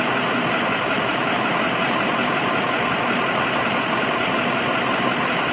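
Steady drone of an idling engine, with no distinct events.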